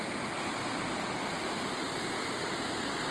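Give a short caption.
Stigfossen waterfall at Trollstigen pouring down the rock face: a steady, dense rush of falling water.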